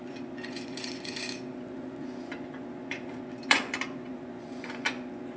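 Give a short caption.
AC stick (arc) welding.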